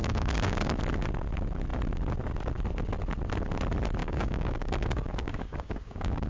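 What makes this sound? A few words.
vehicle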